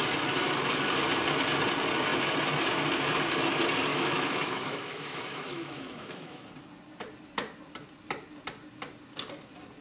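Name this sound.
coffee grinder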